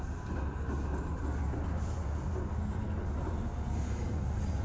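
MTR M-train electric multiple unit heard from inside the car while running: a steady low rumble of wheels on rail and running gear.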